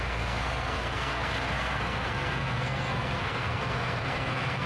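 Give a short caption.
An engine running with a steady low hum, growing steadily louder as it comes nearer.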